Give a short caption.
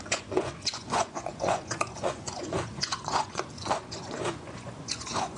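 Crunching and chewing of peeled garlic cloves: crisp bites and wet mouth sounds going on throughout.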